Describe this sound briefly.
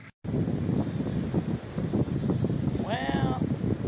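Wind buffeting the microphone in a steady rumble, starting suddenly after a brief dropout.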